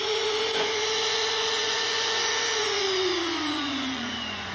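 Magnetic drill press motor running at a steady speed with a whine, then switched off about three seconds in and winding down, its pitch falling steadily.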